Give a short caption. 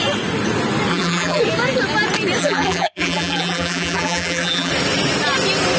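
Busy street noise: traffic running under people talking.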